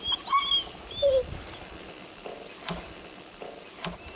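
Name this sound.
rifle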